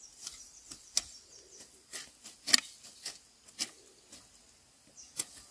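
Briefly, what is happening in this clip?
Hoes chopping into dry field soil.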